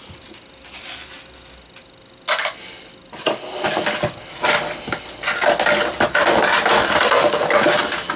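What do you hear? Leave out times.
Action figure packaging being handled as a figure is worked free: irregular clicks, taps and crinkly rustling.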